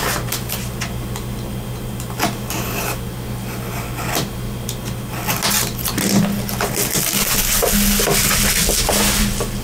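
Trading cards and their packaging being handled: scattered light clicks and taps, with a longer stretch of crinkling and rustling about five and a half to eight and a half seconds in.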